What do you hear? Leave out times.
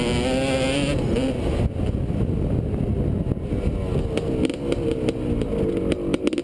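Honda motocross bike's engine revving up and dropping back over and over as the rider accelerates, shifts and slows, heard from the rider's helmet with wind buffeting the microphone.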